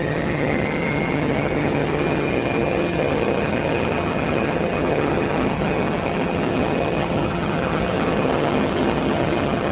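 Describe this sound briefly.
Airbus A320-214's twin CFM56 turbofan engines spooling up to takeoff thrust.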